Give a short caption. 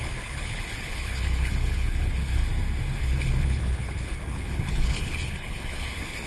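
Sportfishing boat's engines running steadily under way, with water rushing in the churning wake and wind on the microphone.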